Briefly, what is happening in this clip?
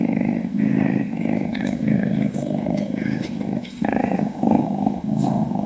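Dilute calico kitten purring steadily and faintly while being stroked.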